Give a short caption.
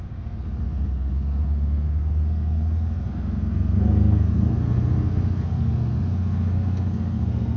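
Straight-piped Scania truck engine pulling under load, heard from inside the cab.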